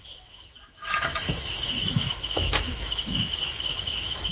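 Crickets chirping steadily at night, heard through a security camera's microphone with background hiss. About a second in, the sound gets louder and noisier, with a few short knocks.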